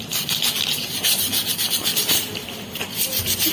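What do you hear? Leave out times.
Toothbrush bristles scrubbing the hard shell of a live freshwater crab, a quick run of scratchy back-and-forth strokes that clean off dirt.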